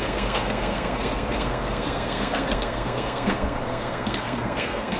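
A handful of short clicks from a computer keyboard and mouse being worked, mostly in the second half, over a steady low hum of room and recording noise.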